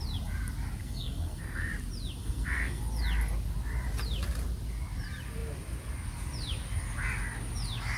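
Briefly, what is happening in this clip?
Birds calling around the water.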